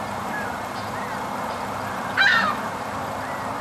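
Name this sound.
bird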